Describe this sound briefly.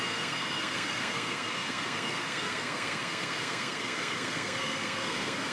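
GE LM2500 marine/industrial gas turbine running steadily while warming up at low power, heard at the intake: a loud, constant rush of air with a high whine.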